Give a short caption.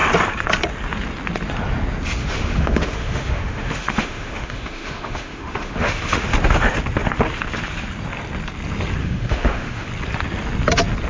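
Mountain bike riding down a dirt trail: steady tyre noise over the ground with frequent sharp clacks and rattles from the bike over rough terrain, and wind rumbling on the microphone.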